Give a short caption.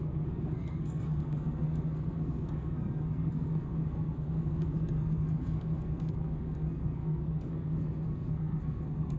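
Diesel limited-express railcar running steadily at speed, heard from inside the passenger car: a constant engine drone over the rumble of wheels on the rails, with a few faint ticks.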